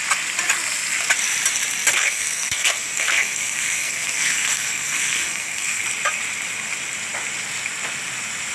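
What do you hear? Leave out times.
Squid pieces sizzling in hot oil and garlic in a wok.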